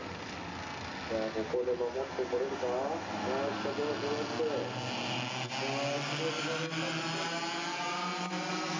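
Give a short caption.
A pack of Yamaha cadet-class two-stroke racing kart engines running past together, many overlapping engine notes rising and falling in pitch as the karts accelerate and lift.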